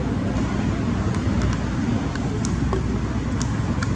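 Steady outdoor background noise, a hiss with a low rumble, with a few short high-pitched ticks scattered through it.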